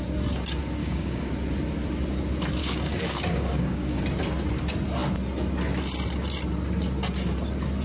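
A steel brick trowel scraping mortar on bricks a few times, the loudest stroke about three seconds in, over a steady low engine hum from site machinery.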